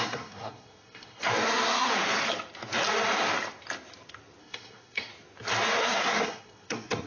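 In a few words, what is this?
stick blender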